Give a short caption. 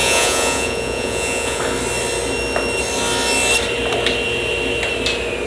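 Table saw running, ripping a board lengthwise to a 4-inch width in two long passes, with a few knocks as the wood is handled.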